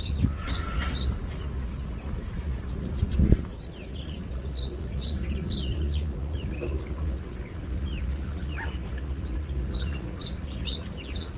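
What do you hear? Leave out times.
Small birds chirping in three bouts of quick, high, repeated notes, each note sweeping down in pitch, over a low steady rumble.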